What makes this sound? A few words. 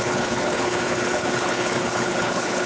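welding machine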